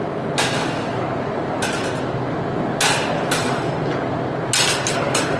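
Steel rapier blades clashing: about eight sharp metallic clinks, scattered at first and then coming in a quick flurry near the end.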